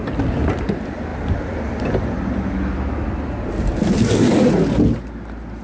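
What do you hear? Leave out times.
A vehicle engine running with a steady low hum.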